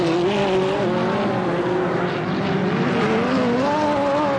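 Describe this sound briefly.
Several midget race car engines running at racing speed on a dirt oval, their engine notes rising and falling as the cars pass and circle the track.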